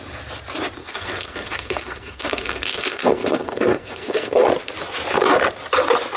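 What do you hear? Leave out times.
A zippered fabric sierra-cup case from Asimocrafts being unzipped and opened by hand.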